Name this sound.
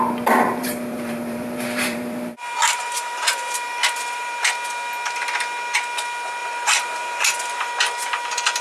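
scissors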